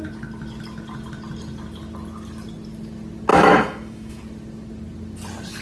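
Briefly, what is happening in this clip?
Rum pouring from a glass bottle into an emptied metal can for a moment.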